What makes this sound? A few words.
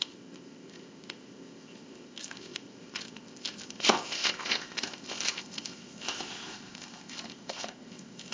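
plastic bag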